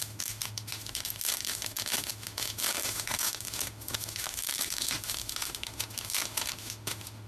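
Foil wrapper of a Donruss Optic basketball card pack being torn open and crinkled in the hands: a dense run of crackles and rips that stops about seven seconds in.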